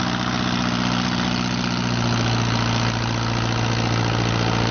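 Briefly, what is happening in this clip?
American Legend Cub floatplane's piston engine and propeller running at idle, its engine speed dropping in steps.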